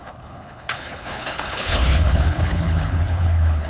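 2007 GMC C4500's 8.1-litre Vortec V8 gasoline engine being remote-started: a click about a second in, a brief crank, then it catches just under two seconds in and settles into a steady idle.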